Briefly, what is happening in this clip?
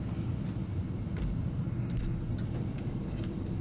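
A steady low background rumble, with a few faint clicks of plastic parts being handled as the old washer dispenser diverter valve is worked loose and pulled out.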